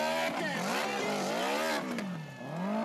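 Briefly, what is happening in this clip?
Off-road motorcycle engine revving hard as the bike claws up a steep dirt hill with its rear wheel spinning.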